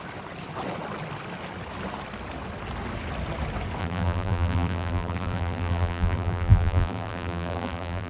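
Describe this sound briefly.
Wind blowing in a snowy mountain valley: a steady rushing hiss.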